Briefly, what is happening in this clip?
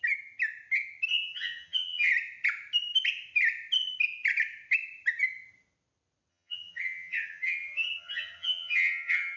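Yellow-vented bulbul (trucukan) singing: loud, clear runs of quick bubbling notes, in four bouts separated by short pauses.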